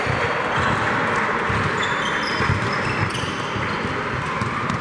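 Basketball game on a gym floor: the ball bouncing and players' footfalls thudding, with sneakers squeaking in short, high chirps over the steady noise of the hall.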